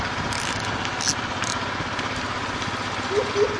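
A CS6000 spinning reel being cranked to retrieve a lure, a steady mechanical whir, over a constant background hiss.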